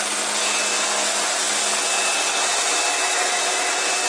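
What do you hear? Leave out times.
Kärcher K2 Basic electric pressure washer running under load while its foam nozzle sprays detergent foam.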